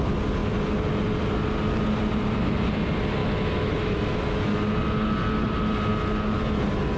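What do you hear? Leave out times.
Snowmobile engine running steadily at trail speed, its drone drifting slightly up and down in pitch, over a constant rushing noise.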